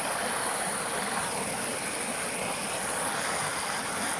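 Steady rushing of a creek in flood, its current strongly swollen by a thunderstorm's heavy rain.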